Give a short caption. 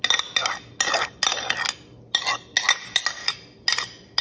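A metal fork scraping and tapping against the inside of a small bowl, a quick irregular series of clinks and scrapes as a thick creamy dressing is scraped out.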